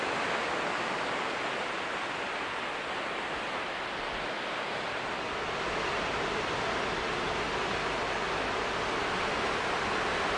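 Ocean surf washing steadily onto a sandy beach, an even rushing hiss with only slight swells in level.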